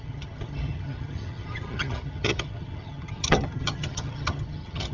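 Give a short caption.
Rubber air intake hose creaking as it is worked onto the air cleaner, with about half a dozen sharp clicks and taps from a hand tool on the hose fitting, over a steady low rumble.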